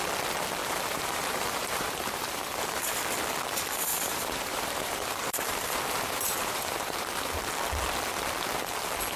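Heavy rain falling steadily, a dense even hiss of drops, with a few scattered sharp taps close by.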